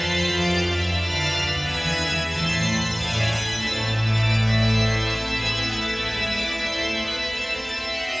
Cathédrale de Noyon, Grandes Orgues, la répétition
Noyon, France, 15 July 2011